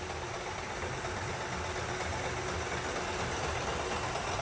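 Lada engine run with no crankshaft bearings, making a steady, even mechanical sound as it is started.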